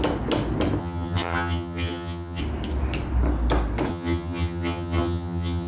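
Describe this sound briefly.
Metal utensil clicking and scraping against a ceramic bowl while stirring beaten egg into ground meat: quick irregular clinks.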